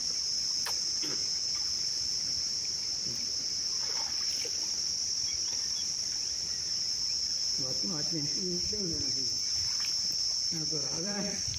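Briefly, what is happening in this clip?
Insects droning in one continuous high-pitched buzz.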